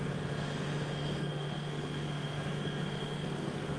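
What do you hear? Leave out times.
BushCaddy R-80 ultralight floatplane's Rotax 912 flat-four engine and propeller droning steadily in flight, heard from inside the cockpit, with a thin high whine over the low drone.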